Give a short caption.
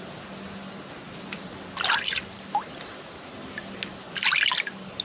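Water splashing and trickling in a galvanized metal tub as potatoes are scrubbed by hand, in four short bursts.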